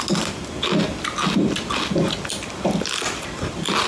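A crisp bite into a raw green vegetable stick, then crunchy chewing with close mouth sounds, about two crunches a second.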